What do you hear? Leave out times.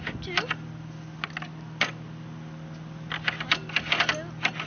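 Hard plastic clicks from a playground game panel.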